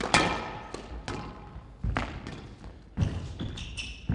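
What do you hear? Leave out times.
Squash rally.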